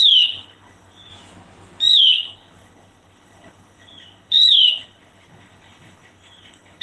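Javan grey-throated white-eye (opior jawa) calling: four loud, downward-sliding whistled notes about two seconds apart, each preceded by a soft short note.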